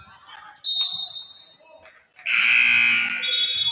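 Basketball shoes squeaking on a hardwood gym floor: a sudden loud, high squeak about a second in, and another thin high squeak near the end, with a loud shout in between.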